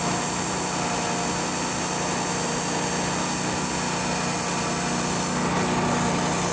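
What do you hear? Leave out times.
E46 BMW M3's 3.2-litre inline-six running at a steady speed on a chassis dyno, with a steady whine and no revving.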